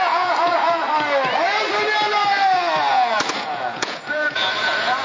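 A man's raised voice calling out continuously over crowd noise. Two sharp cracks come about three seconds in.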